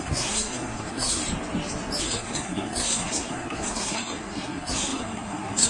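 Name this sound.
crayon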